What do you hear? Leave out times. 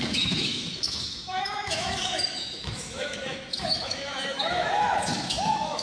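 Basketballs bouncing on a hardwood gym floor in a steady scatter of sharp thuds, with short high sneaker squeals and players' voices, all echoing in a large gym.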